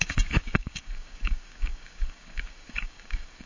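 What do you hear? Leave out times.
Running footsteps on a dirt trail, picked up through a camera carried by the runner.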